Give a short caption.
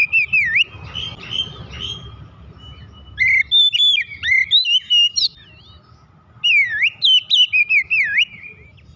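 Oriental magpie-robin singing: phrases of loud, varied whistled notes that sweep up and down, repeated one after another with short pauses between them.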